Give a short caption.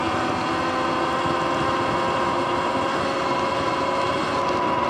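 Sur-Ron electric bike's motor whining steadily over tyre hiss on wet pavement and wind noise.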